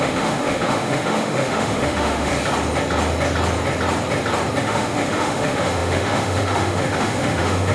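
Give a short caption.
Automatic tissue napkin making machine running, its belt-driven rollers, embossing unit and band saw cutter making a loud, steady mechanical noise.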